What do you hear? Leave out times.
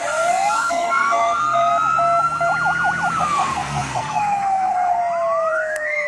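Several fire engine sirens sounding at once from a convoy on an emergency run: a slow wail rising and falling, a fast yelp and a two-tone hi-lo all overlap.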